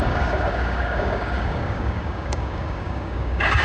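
A TVS NTorq 125's single-cylinder four-stroke fuel-injected engine started near the end, catching and running with an even pulsing beat. Before that there is only a faint low rumble and a single click about two and a half seconds in.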